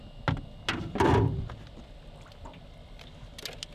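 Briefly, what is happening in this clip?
Handling sounds of a red disc fishing jug being drawn to a small metal boat and lifted out of the lake.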